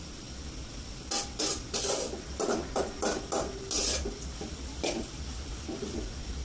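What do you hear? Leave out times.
A metal spatula scraping and clinking against a metal kadai as noodles are stirred and tossed, in irregular runs of scrapes and knocks.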